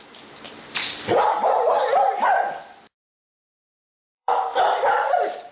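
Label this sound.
dog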